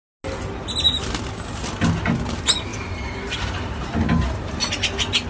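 Small cage birds moving about a wire cage: soft thumps of wings and feet, rustling and light clicks, with a few short high chirps. The sound begins about half a second in.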